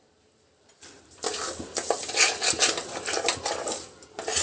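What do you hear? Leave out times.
Metal slotted spatula scraping and clinking against a kadhai as it stirs a thick grated-ginger and sugar mixture while the sugar melts.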